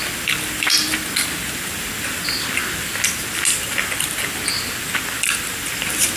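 Close-miked mouth sounds of a person chewing food: irregular wet clicks and smacks, the sharpest about half a second in.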